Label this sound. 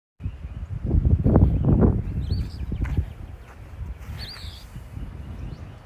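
wind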